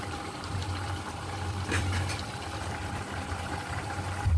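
Mutton and potato curry simmering in an aluminium kadai over a gas burner, over a steady low hum. A light click comes about two seconds in and a low knock near the end.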